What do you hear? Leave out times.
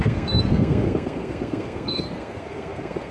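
Steady running noise from a Sharp AH-AP9HHY split air conditioner.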